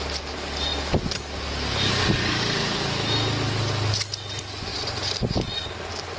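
A motor vehicle's engine running nearby, a low hum that swells and then fades out about four and a half seconds in, as if it passes by. A few sharp knocks sound over it as the steel bearing ring is handled on the concrete bench.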